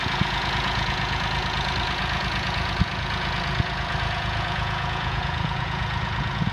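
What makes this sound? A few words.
diesel engine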